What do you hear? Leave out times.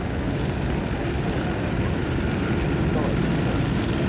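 Engines of a pack of racing go-karts running on track, a continuous buzzing with engine notes rising and falling as the karts accelerate and pass.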